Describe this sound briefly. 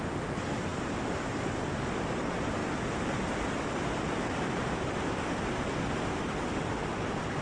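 Ocean surf on a rocky shore.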